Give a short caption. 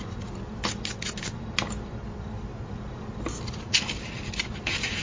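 A few short scrapes and clicks from a steel carving tool and fingers working a small hard-wax jewelry model.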